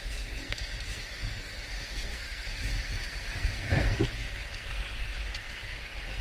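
Shallow mountain stream rushing over rocks, close up, with wind rumbling on the microphone. A brief louder burst comes about three and a half seconds in.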